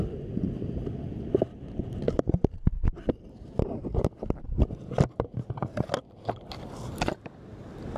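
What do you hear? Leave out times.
Handling noise on a GoPro Hero 3 as a long-tailed macaque carries it off: irregular knocks, scrapes and crackles of hands, fur and leaf litter against the camera.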